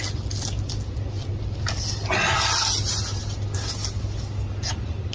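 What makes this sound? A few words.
rustling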